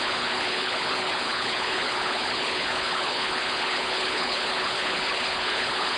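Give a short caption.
Radio-controlled model Sopwith Pup in flight, heard from on board: a steady rush of wind noise with the constant drone of its motor and propeller held at one pitch throughout.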